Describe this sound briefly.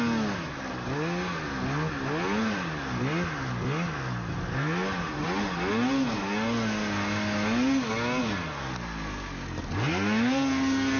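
Snowmobile engine revving up and down over and over while being ridden through deep powder, the throttle worked in repeated blips.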